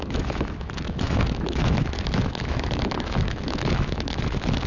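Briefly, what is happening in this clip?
Continuous rolling and rattling noise of a bicycle ride over paved park paths, with irregular crackles and low rumbling bursts.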